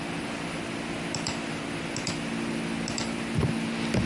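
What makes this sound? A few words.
computer mouse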